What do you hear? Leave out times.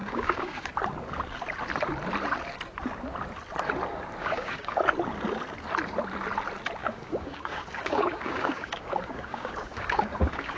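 Kayak paddle blades dipping and pulling through calm water, with continuous splashing and dripping from the blades.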